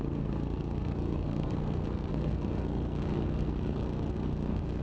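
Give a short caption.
Motorcycle engine running steadily at an even road speed.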